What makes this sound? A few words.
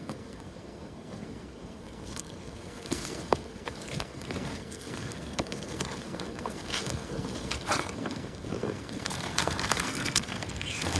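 leaf litter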